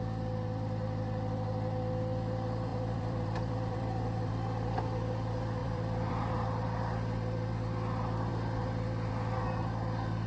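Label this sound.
tractor engine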